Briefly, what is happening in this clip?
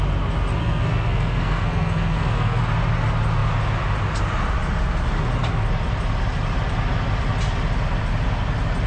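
Kenworth T800's Caterpillar C15 diesel, straight-piped, pulling hard as the truck accelerates through the gears.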